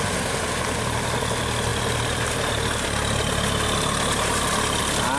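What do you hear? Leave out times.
Kubota diesel tractor engine running steadily as the tractor drives close past on cage wheels through a flooded rice paddy, working the mud with a levelling board.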